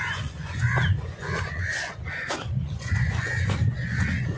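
Crows cawing over and over in harsh calls, about two a second, with a low rumbling on the microphone from it being carried.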